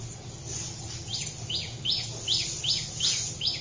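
A small bird chirping in a quick series of short, high, falling notes, about two or three a second, starting about one and a half seconds in, over a steady low hum.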